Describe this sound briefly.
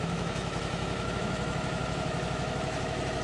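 A couple of sharp clicks at the control panel of a Wood-Mizer LT35 portable sawmill.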